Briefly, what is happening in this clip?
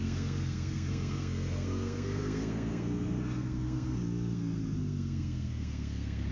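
Ducati Streetfighter V4's V4 engine, held in first gear, revving up and down over and over as the motorcycle accelerates out of tight corners and eases off into the next ones.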